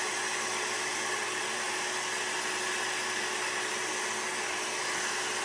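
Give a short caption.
Shop vacuum running steadily as dust extraction for a Festool Domino joiner cutting mortises.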